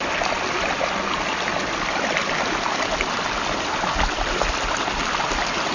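Stream water running and splashing down a smooth granite rock slab in small cascades, heard close up as a steady rushing. It cuts in abruptly just after the start.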